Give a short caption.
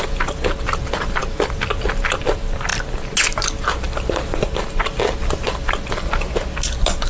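Close-miked eating sounds: chewing and mouth smacks while eating Chinese glass noodles and vegetables in mustard sauce.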